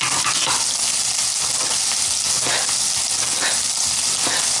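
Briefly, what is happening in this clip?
Garlic and bell peppers sizzling in a frying pan, a steady hiss.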